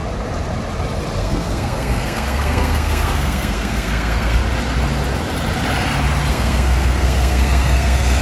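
Traffic on a slushy, wet avenue: a steady hiss of tyres on wet pavement, with a heavy vehicle's low engine rumble building from about one and a half seconds in as it passes.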